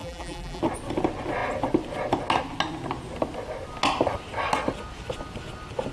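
Screwdriver working out the screws of a plastic air filter housing: scattered sharp clicks and taps of metal tool on screw and plastic, the loudest about three and a half seconds in.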